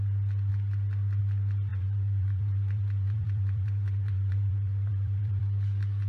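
A cloth rubbing compound over a clear-coated plastic model car body in quick strokes, several a second, heard as faint repeated swishes. Underneath is a loud steady low hum.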